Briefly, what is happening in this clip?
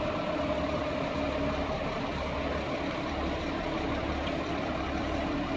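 Scania fire truck's diesel engine running steadily while driving its water pump, a constant hum over a low throb.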